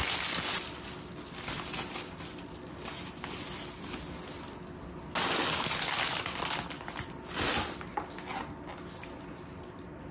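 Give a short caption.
Plastic grocery bags and packaging crinkling and rustling in irregular bursts as groceries are lifted out of an insulated delivery bag.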